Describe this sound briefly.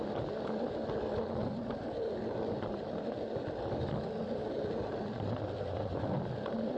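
Battery-powered Plarail toy train running along plastic track, its small motor whirring and its wheels rattling, with frequent clicks as it crosses the track joints.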